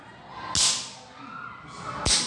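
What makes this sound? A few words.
forearm strike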